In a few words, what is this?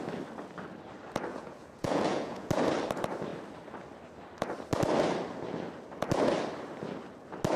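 fireworks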